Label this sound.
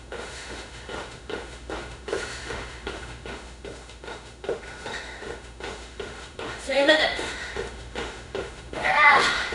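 footsteps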